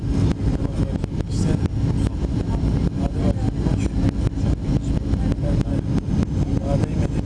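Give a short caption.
Steady rumble of an airliner's engines and rushing air heard inside the passenger cabin, with a steady hum underneath, through the final approach and onto the runway.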